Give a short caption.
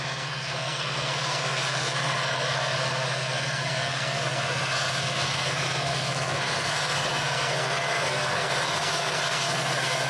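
Diesel locomotive hauling a passenger train as it approaches.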